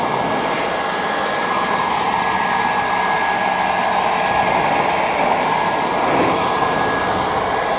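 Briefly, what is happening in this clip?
Portland leaf blower running steadily, blowing water off a car's paint: a rush of air with a thin, steady high whine.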